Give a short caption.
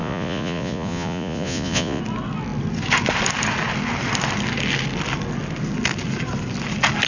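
Dry lumps of sand and charcoal ash crumbling in bare hands, grit pouring and pattering down, with a few sharp crackling snaps as the chunks break.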